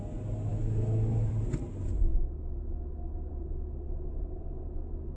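Car cabin noise while driving: a steady low rumble of road and engine. There is a brief loud bump about two seconds in. Then the sound turns abruptly duller as the same rumble continues, now as picked up by the dash cam's built-in microphone.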